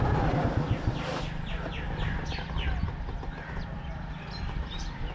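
A passing motor vehicle fades out over the first two seconds. Then comes a quick run of short, sharp ticks, about three a second, with scattered small-bird chirps over a low, steady rumble.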